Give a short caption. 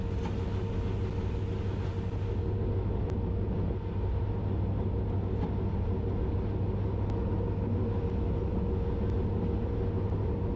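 Inside the cab of an SNCF BB 67400 diesel-electric locomotive: the engine and drive run steadily over the rumble of the wheels on the rails.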